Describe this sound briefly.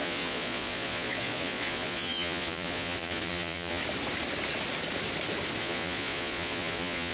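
Heavy rain falling steadily on a wooden deck and the surrounding trees, an even, unbroken hiss of drops.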